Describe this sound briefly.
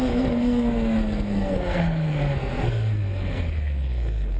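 1991 Toyota MR2 Turbo's turbocharged 2.0-litre four-cylinder engine, heard from inside the cabin under hard driving. Its revs rise and fall repeatedly.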